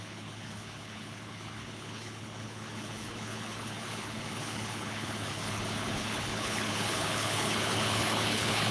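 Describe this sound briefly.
John Deere 6630 tractor's diesel engine pulling a plough, approaching steadily.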